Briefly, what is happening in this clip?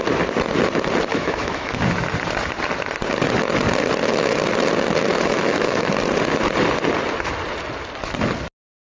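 Fireworks display: ground fireworks and aerial shells going off together in a dense, continuous barrage of bangs and crackles.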